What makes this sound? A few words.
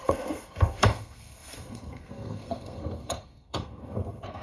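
tool handling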